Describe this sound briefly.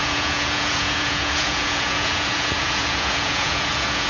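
Micromatic cylindrical grinding machine running with a steady hiss and rumble.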